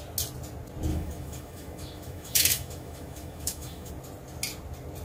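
Sesame seeds sprinkled by hand over bread dough on foil-lined baking trays: a few short, soft hissing patters, spaced about a second apart, as the seeds land on the dough and the foil.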